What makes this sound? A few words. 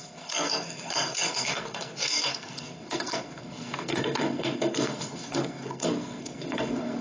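hand tool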